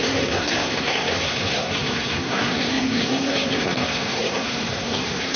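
Steady hiss of food cooking on the stove, with two sharp clicks of metal tongs against a plastic container, about half a second in and near the end.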